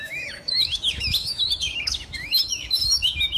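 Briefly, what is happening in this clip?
Female oriental magpie-robin singing without a break: a fast, loud, varied run of whistles, chirps and trills, the notes sliding up and down.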